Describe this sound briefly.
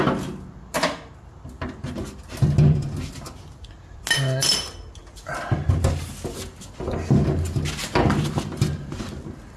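Irregular metal knocks, clinks and scrapes of a Jeep CJ7's fender and its fasteners being worked loose by hand.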